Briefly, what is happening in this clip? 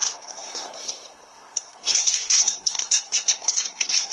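Band-type piston ring compressor ratcheting in quick runs of sharp clicks as it is wound tight around the new seal ring on a cast iron Powerglide's front servo piston.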